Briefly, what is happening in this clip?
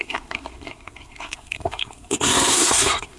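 Close-miked eating: chewing and wet mouth clicks of braised chicken and cream spaghetti.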